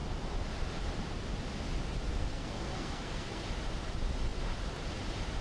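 Recorded rocket-launch exhaust noise dubbed in as a reconstructed soundtrack for a Titan LR-87 engine firing: a steady rushing roar with a deep rumble underneath.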